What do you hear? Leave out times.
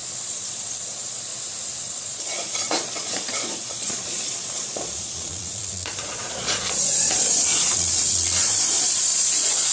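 Hot oil sizzling in a kadhai as chopped garlic and spices fry and are stirred, heard in a string of short cuts.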